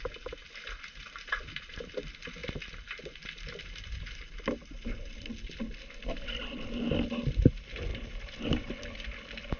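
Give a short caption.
Water bubbling and swishing around the camera of a spearfisherman in apnea, with dull knocks and thumps scattered throughout.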